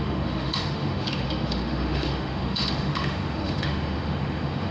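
Metal spoon clinking and scraping in a bowl of chicken soup, a handful of scattered clicks, the sharpest a little under three seconds in, with mouth sounds of eating. A low steady hum runs underneath.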